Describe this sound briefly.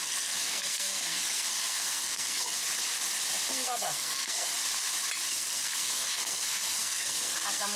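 Chopped onion sizzling in hot oil in an aluminium karahi, with a metal spatula stirring and scraping against the pan in short clicks.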